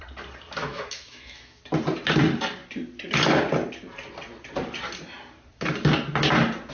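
Spring clamps being pulled off a vacuum-formed plastic shell and set down on a table: three short bursts of clacking and plastic handling, about two, three and a half, and six seconds in.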